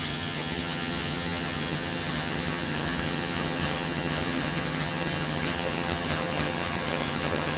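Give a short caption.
Train running past on the track, a loud steady rumble of wheels on rails.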